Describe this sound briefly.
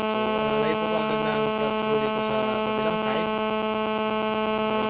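Loud, steady electrical buzz: a constant hum with many overtones that never changes pitch, with faint wavering sounds beneath it.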